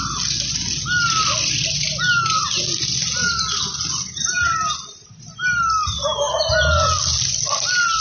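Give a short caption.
Birdsong.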